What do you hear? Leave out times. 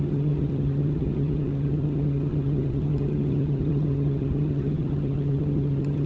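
Steady cabin drone inside an Airbus A320neo airliner in descent: engine and airflow noise, a low even rumble with a stronger hum underneath, unchanging throughout.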